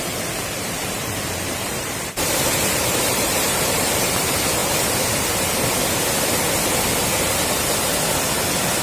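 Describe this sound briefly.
A stream in flood after two days of continuous rain, its muddy water rushing over rocks in a steady, noisy torrent.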